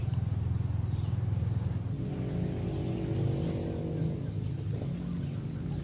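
Outdoor rural ambience: a bird chirping over and over in short, quick downward notes, over a steady low hum. A droning tone swells and fades about two to four seconds in.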